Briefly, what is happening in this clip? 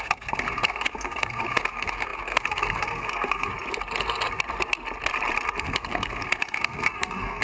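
Mountain bike riding down a rocky singletrack, with constant rattling and clatter of the bike and tyres over loose rock and gravel.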